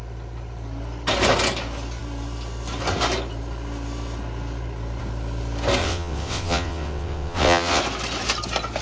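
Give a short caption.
Hydraulic excavator's diesel engine running steadily while its bucket and thumb tear into a cinder-block and timber building, with scattered crunches and cracks of breaking block and wood.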